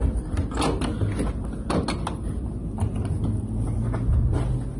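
Sliding balcony door being handled, with a few sharp knocks and clatters over a steady low rumble.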